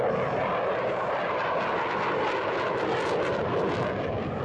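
Jet noise from a KAI T-50 Golden Eagle's single F404 afterburning turbofan as the jet banks past and turns away: a steady, loud rushing noise that eases slightly near the end.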